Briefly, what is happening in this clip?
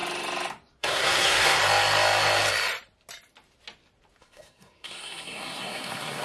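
Cordless drill boring into timber with a long bit, in three runs.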